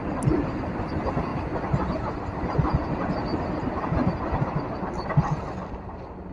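Vande Bharat Express electric multiple-unit train passing close by, its rumble broken by irregular knocks of the wheels over the rail. The sound fades away near the end as the last coach goes by.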